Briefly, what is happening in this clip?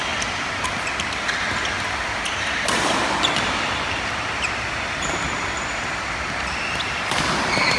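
Badminton racket strikes on a shuttlecock during a doubles rally, sharp hits at irregular intervals, sometimes several in quick succession. There are short high squeaks from court shoes, over a steady background hiss.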